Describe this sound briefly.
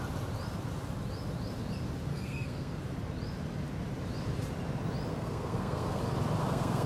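Outdoor ambience.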